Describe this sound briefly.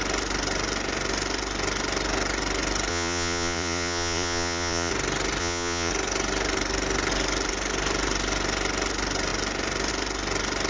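A steady machine-like drone, dense and unchanging in level, with several constant tones running through it.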